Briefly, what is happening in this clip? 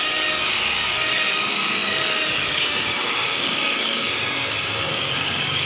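Electric rotary car polisher with a foam buffing pad running steadily, its motor whining high, as it buffs wax coating onto the paint.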